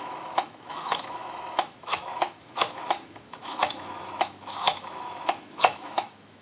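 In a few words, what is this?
rotary telephone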